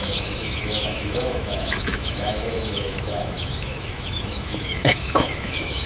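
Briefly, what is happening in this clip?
Birds chirping and twittering.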